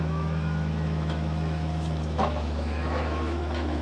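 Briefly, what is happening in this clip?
Engine of a front loader carrying a round hay bale, running steadily.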